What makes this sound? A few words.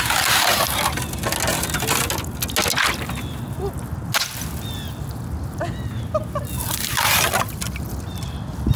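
cracks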